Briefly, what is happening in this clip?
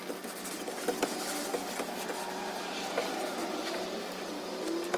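Vinyl upholstery being worked over a dashboard by hand.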